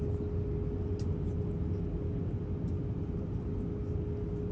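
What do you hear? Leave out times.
Steady in-flight cabin noise of an Airbus A321-131, heard from a window seat: the rush of airflow and the drone of its IAE V2500 turbofan engines.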